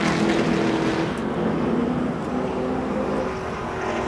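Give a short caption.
NASCAR Cup cars' V8 engines running at low speed under caution, a steady drone with a few held engine tones that shift slightly in pitch.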